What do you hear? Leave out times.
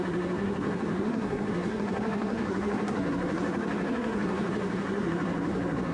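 An engine running steadily at close range, a constant hum with a fast, even pulse.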